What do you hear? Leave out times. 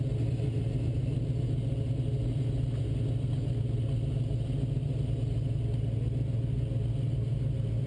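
Turbocharged 2007 Ford Mustang 4.0-litre V6 idling steadily, a low, even drone heard close up through the hood.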